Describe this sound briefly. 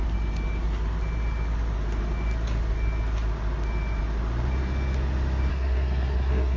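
Western Star 4800 truck's diesel engine idling steadily.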